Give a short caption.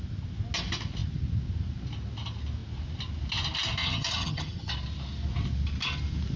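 A metal prototype five-wheel cart being pushed over asphalt: a low rolling rumble from its casters.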